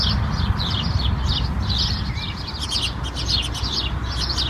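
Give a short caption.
House sparrows chirping.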